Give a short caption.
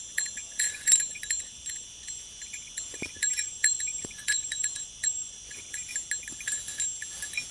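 A small metal bell clinking in quick, irregular jangles as the sheep graze and move their heads, over a steady faint high-pitched drone.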